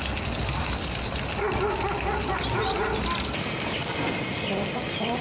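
Chickens clucking faintly, in short scattered calls.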